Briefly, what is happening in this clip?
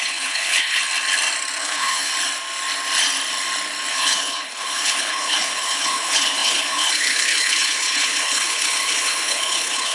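Wood lathe spinning a spindle while a hand-made turning tool cuts into the wood: a steady, dense cutting and scraping noise.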